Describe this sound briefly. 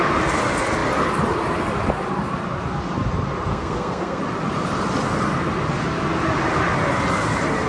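Outdoor carnival ambience.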